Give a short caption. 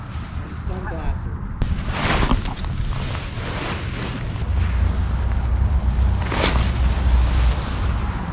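Outdoor ambience on the microphone.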